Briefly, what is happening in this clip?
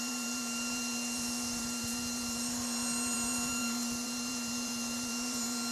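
Table saw switched on, its motor and blade winding up quickly to a steady hum and running evenly while the sled carries a board through the blade to crosscut its top end off.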